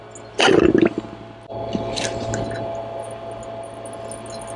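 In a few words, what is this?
squeeze bottle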